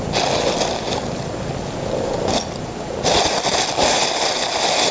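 A thin plastic bag crinkling and rustling as a cat moves about inside it, in a short burst about half a second in and a longer one from past halfway until near the end.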